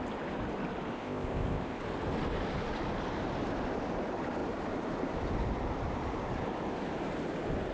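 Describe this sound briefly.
Steady rush of river water pouring through a shallow riffle.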